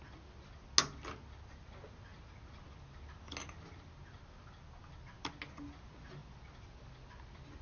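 A few scattered light clicks and taps of small plastic model-kit parts handled on a workbench, the sharpest about half a second in.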